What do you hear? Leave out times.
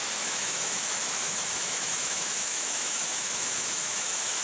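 Steady rush of a tall waterfall cascading down granite slabs.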